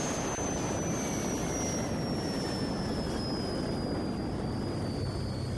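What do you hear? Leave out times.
Jet-powered car's engine roaring steadily, with a high turbine whine that slowly falls in pitch.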